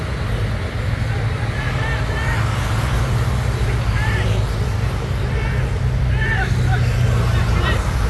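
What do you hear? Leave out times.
Outdoor football match sound: scattered shouts and calls from players on the pitch over a steady low rumble.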